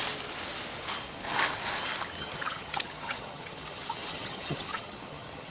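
Hands rustling through wet grass and sloshing in a shallow muddy ditch in a few short noisy bursts, the biggest at the start and about one and a half seconds in, while feeling for a hooked line. Insects trill steadily in the background.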